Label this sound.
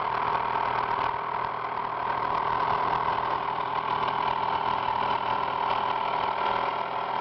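toy steam engine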